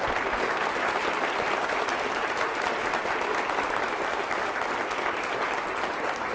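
Theatre audience applauding steadily at the end of a talk, a dense patter of many hands clapping that eases slightly near the end.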